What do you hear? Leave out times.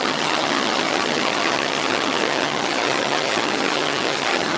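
Steady splashing and churning water from swimmers racing freestyle in a pool.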